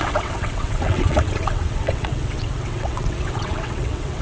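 Light trickling and small splashes of muddy water around people wading chest-deep, over a steady low rumble.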